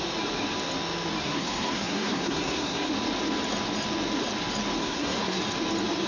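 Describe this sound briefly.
RepRap Huxley 3D printer's stepper motors whining as the print head moves back and forth laying down filament.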